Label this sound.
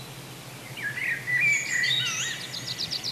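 songbird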